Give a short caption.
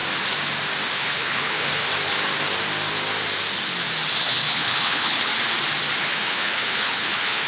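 Steady rain falling on a wet road and paving, with motor vehicles passing on the wet road now and then.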